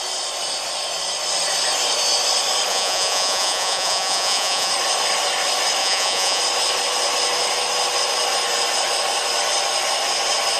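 Gauge 1 model narrow-gauge steam train running on the layout's track: a steady mechanical running noise with hiss and a few held tones, getting a little louder about one and a half seconds in.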